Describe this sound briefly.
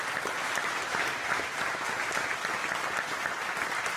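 Applause from a room full of people clapping, holding steady.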